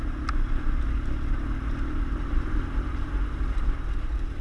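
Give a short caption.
BMW airhead motorcycle's air-cooled boxer-twin engine running steadily while riding off-road, its loudness wavering, over a heavy low rumble.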